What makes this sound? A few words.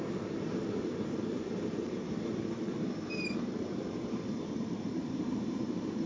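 gas forge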